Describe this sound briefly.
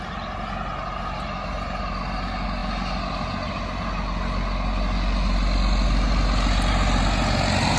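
A motor vehicle passing on a nearby road.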